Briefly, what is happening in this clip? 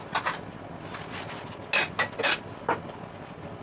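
Dishes clinking and knocking together as they are handled in a plastic basin.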